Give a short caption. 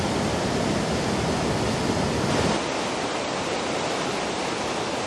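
Steady rushing outdoor noise of wind and running water on the microphone. Its tone and loudness change abruptly several times as one shot cuts to the next.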